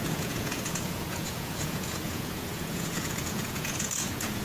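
Small scissors snipping along the edge of a satin ribbon: faint, crisp little cuts, with the two sharpest snips close together about three and a half seconds in.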